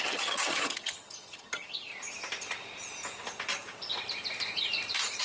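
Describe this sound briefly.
Cordless drill driving screws into a window air conditioner's sheet-metal top rail in short bursts, with sharp clicks and knocks of metal in between. The screws are stripped and won't tighten. Birds chirp faintly in the background.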